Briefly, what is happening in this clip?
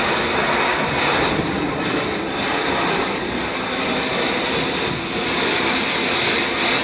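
A Diwali ground firework catching the moment it is lit and hissing steadily as it sprays sparks across a tiled floor, with faint crackling through the hiss.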